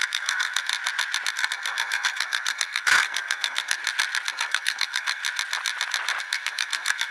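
Alpine coaster sled running on its metal rail track, its wheels giving a rapid, even rattling clatter, with one louder knock about two and a half seconds in.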